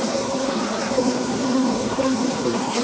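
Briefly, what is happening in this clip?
Frecciarossa high-speed electric train standing at the platform ready to depart, its power car's equipment and blowers giving a steady hum with a constant whine.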